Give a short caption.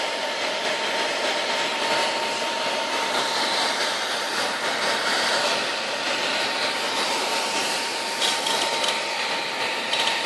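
Hand-held hair dryer blowing steadily, with a fixed whine from its motor, heating decal glue so the stickers can be peeled.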